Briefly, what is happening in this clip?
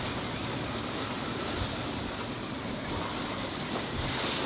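Steady rush of wind and water from a sailboat under sail in a fresh breeze, with waves washing past the hull and wind buffeting the microphone.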